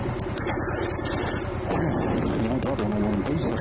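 Honda ST1300 Pan European's V4 engine idling steadily at a standstill, with a voice talking over it in the second half.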